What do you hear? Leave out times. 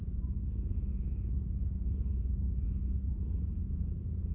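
Orange tabby cat purring while being stroked.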